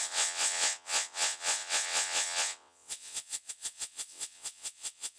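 Airsoft rifles firing rapid strings of shots as sharp clicks. The first run comes about six or seven shots a second; after a short break near the middle, a second, crisper run follows at about four or five shots a second.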